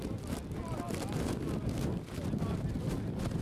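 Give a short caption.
Outdoor youth football match sound.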